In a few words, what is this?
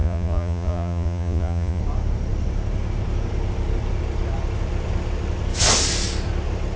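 bus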